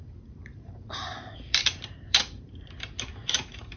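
LEGO plastic bricks clicking and clacking as they are handled and pressed together, an irregular series of sharp clicks, with a short rustle about a second in.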